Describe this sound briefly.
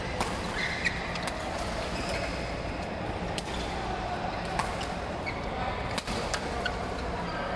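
Badminton rackets hitting shuttlecocks: sharp, scattered pops from several games at once, over a steady hall din.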